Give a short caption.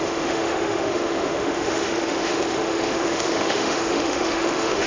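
Tomato and haddock chutney simmering and bubbling steadily in a pan while a wooden spoon stirs it, with a steady low hum underneath.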